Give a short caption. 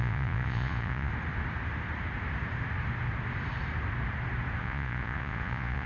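Motor vehicle noise.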